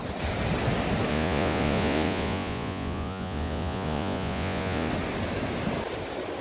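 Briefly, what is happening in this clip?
Baltic Sea surf breaking and washing up a sandy beach, a continuous rush that swells and eases as each wave comes in and runs back.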